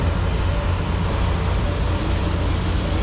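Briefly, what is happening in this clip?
JR Kyushu KiHa 185 series diesel express train pulling into the platform.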